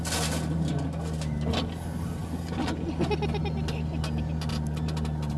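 Diesel engines of a JCB backhoe loader and a Massey Ferguson 1035 DI tractor running steadily. A rush of soil pours into the steel tractor trolley near the start, and later come scraping and clattering as the backhoe bucket digs into the earth.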